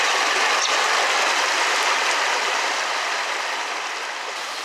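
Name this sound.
river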